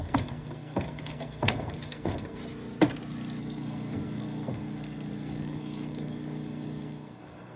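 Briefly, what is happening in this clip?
Loose-fill attic insulation blowing out of a wide flexible hose.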